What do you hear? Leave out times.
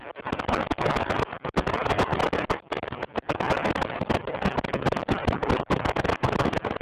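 Wind buffeting the microphone of a camera on a motorcycle riding at road speed, with the motorcycle running beneath it: a loud, choppy rush broken by many brief dropouts.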